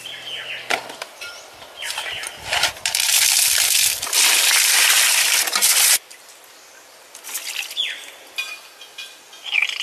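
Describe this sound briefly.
Water splashing and pouring in a metal basin as vegetables and mushrooms are washed, with small knocks and clicks from handling them.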